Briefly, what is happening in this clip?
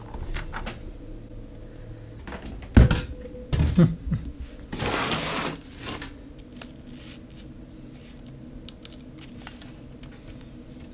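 Handling noises in a small room.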